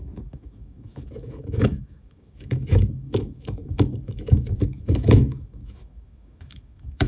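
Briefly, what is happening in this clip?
Hands fitting the plastic parts and wiring of an electric screwdriver's housing together.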